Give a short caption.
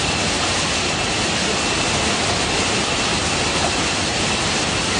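Shallow rocky jungle stream rushing steadily, a loud, even rush of water.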